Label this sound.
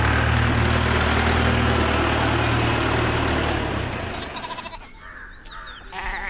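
van engine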